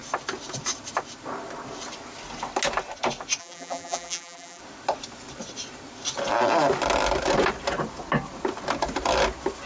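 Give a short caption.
Scattered clicks, knocks and rustling of hands working a brass hose tail and T-piece fitting on a boat's water-system plumbing, with PTFE tape handled.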